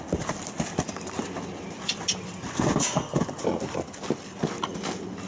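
Hoofbeats of a wild horse trotting and cantering on soft, muddy ground: irregular knocks, with a quicker cluster about three seconds in.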